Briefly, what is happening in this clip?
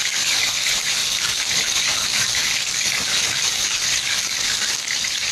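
Hot oil sizzling steadily as fish and chicken pieces deep-fry in woks.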